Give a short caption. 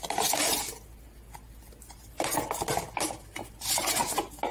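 A spoon scraping quark out of a plastic tub into a stainless-steel mixing bowl, in three short bouts of scraping and clinking.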